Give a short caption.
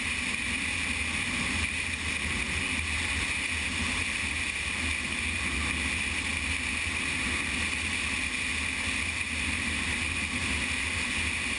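Yamaha Thundercat motorcycle riding at road speed: steady wind rush over the bike-mounted camera's microphone, with the inline-four engine running underneath.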